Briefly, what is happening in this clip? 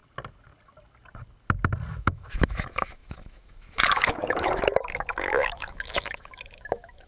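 Kayak paddling on open water.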